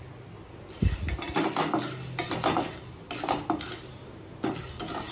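Metal spatula scraping and clinking against a stainless-steel kadhai as unpopped popcorn kernels are stirred in a little oil, beginning with a knock about a second in and going on in irregular strokes.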